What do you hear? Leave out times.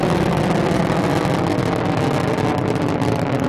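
Silo launch of a Dnepr rocket (converted SS-18 ICBM).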